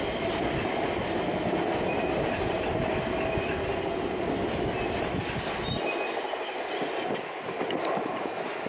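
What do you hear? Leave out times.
Yellow electric multiple-unit train pulling away and running off down the line.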